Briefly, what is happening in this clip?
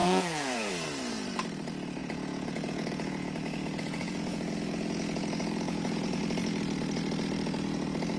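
Two-stroke chainsaw cutting into a pollarded willow.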